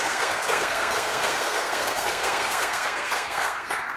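Audience applauding: dense, steady clapping that begins to thin out near the end.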